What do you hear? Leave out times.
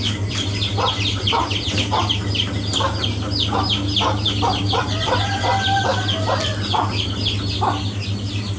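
A hen pecking feed pellets from a plastic dish, a run of sharp taps, with soft clucks now and then. A steady low hum sits underneath.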